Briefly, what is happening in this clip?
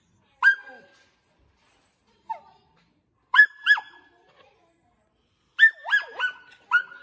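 A dog barking repeatedly in short, sharp, high-pitched barks, singly and in pairs.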